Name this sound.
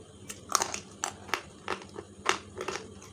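chewing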